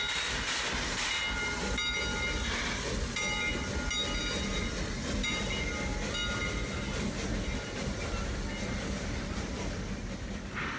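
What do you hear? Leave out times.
Steam locomotive working.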